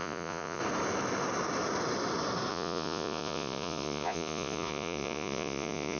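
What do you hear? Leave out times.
Portable canister gas stove burner running: a steady, loud hiss-roar of burning gas whose tone shifts slowly, with a few light clicks along the way.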